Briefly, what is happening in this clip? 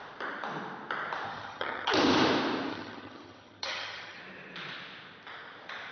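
Table tennis ball being hit back and forth, clicking off the paddles and bouncing on the table in several short rallies, with pauses between points. Each hit leaves a ringing echo from the hall.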